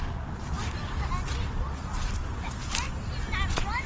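Wind buffeting the microphone with a steady low rumble, and faint footsteps on sand. A faint high voice calls briefly near the end.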